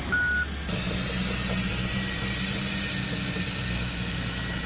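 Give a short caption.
Komatsu D31P crawler bulldozer's diesel engine running steadily as it pushes dirt and rock fill.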